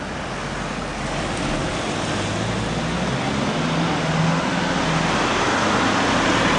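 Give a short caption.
Vehicle engine and tyre noise rises and fades.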